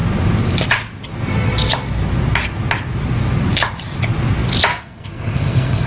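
Knife chopping green chillies on a wooden cutting board: sharp knocks of the blade hitting the wood, about one a second at an uneven pace.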